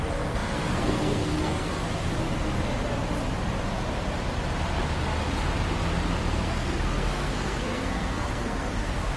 Catalpa Ave, Ridgewood, NY, USA - Catalpa Avenue
Catalpa Avenue, Ridgewood: Church bells and street sounds.